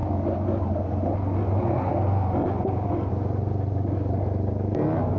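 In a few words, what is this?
motorcycle engine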